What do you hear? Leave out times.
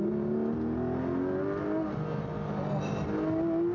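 Porsche 991.1 GT3RS flat-six engine, heard from inside the cabin, pulling hard with its revs climbing.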